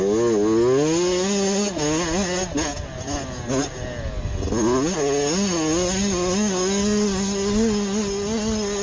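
Yamaha YZ65 65cc two-stroke motocross engine revving hard, pitch climbing and wavering with the throttle. The revs drop briefly about three and a half seconds in, then climb again and hold high.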